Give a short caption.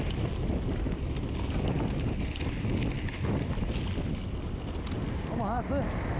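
Wind buffeting the microphone of a handlebar-mounted action camera on a moving mountain bike, a loud, steady rushing throughout.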